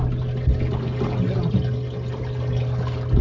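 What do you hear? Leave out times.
Water splashing and lapping around a small fishing skiff as a hooked fish thrashes at the surface, over a steady low hum.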